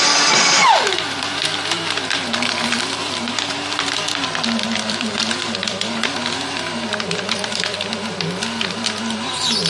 This is the sound of a paper shredder dealing with varying amounts of paper until one too many sheets are added.